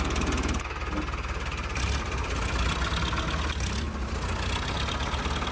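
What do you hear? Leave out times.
Tractor engine running steadily at a low idle-like pace, with a few abrupt changes where the sound is cut.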